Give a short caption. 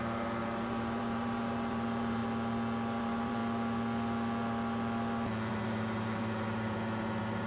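Caprice 21 ultralight's engine and propeller droning steadily in cruise flight, heard from inside the cockpit.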